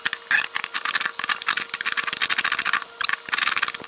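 Hand ratchet clicking in quick runs as it turns, with a short pause about three seconds in, backing out the oil level sensor from the oil pan of a Gen2 LT1 V8.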